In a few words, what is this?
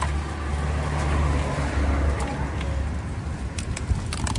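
scissors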